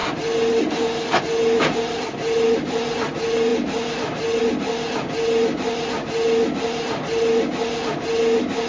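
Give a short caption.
Canon PIXMA MG2551S inkjet printer printing its print head alignment pattern.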